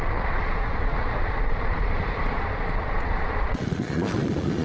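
Parasuram Express passenger train running on the rails, a loud steady rumble heard from an open coach doorway. Near the end the sound cuts abruptly to quieter, lighter running.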